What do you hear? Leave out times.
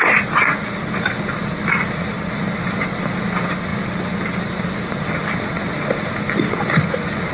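Steady low hum and hiss of an old black-and-white film soundtrack.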